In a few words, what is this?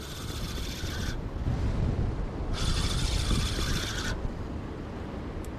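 fishing reel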